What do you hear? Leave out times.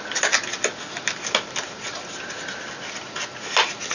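Scattered light clicks and taps of a makeup brush travel set's packaging being handled and opened, about six in all.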